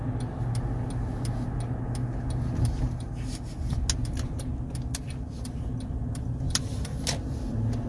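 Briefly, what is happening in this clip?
Road and engine noise of a moving car heard from inside the cabin: a steady low rumble.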